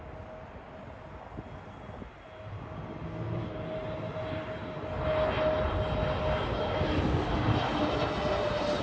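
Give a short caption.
Aer Lingus Airbus A320neo with CFM LEAP-1A turbofans passing low on final approach, landing gear down.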